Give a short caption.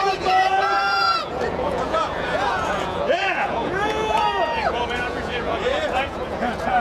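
A crowd of people talking and calling out over one another, several voices at once, over steady low street noise.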